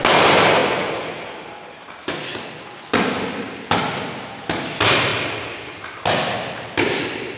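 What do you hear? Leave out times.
Boxing gloves striking focus mitts in a pad drill: about a dozen sharp smacks, singly and in quick pairs, each ringing on in an echoing room.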